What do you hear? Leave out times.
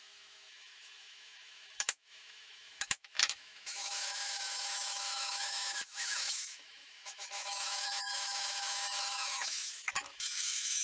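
Small electric scroll saw clicked on and running in two short bursts.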